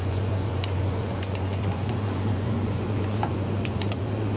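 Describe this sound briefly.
Steady low hum of kitchen equipment, with a few light clinks of teaware.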